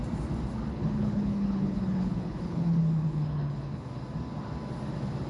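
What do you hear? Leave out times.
Light rail tram running, heard from inside the car: a steady low rumble of wheels and running gear.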